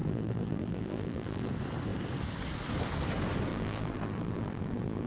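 Wind buffeting the microphone: a steady, rough low rumble, with a hissing swell about three seconds in.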